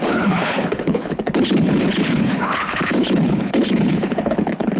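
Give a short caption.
Film sound of a gunfight: rifle and pistol shots fired in quick succession, loud and nearly continuous, with a couple of brief lulls.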